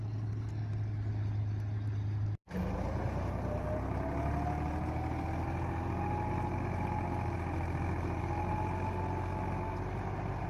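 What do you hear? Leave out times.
Farm tractor engine running steadily while pulling a plough through the soil. It is broken by short cuts.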